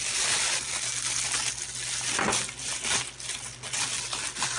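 Bubble wrap crinkling and crackling as a small part is unwrapped by hand, with one sharper crackle about two and a half seconds in.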